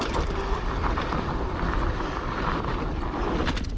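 Steady riding noise from a fat-tyre e-bike rolling along a dirt forest trail, with wind on the camera microphone and the rumble of the tyres on the ground.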